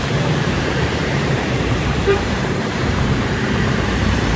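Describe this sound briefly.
Traffic on a rain-soaked road: a steady hiss of tyres on wet asphalt and rain as vehicles pass.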